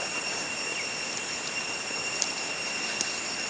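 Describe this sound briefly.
Steady high-pitched insect drone of several even tones, with scattered short chirps and a few faint clicks over it.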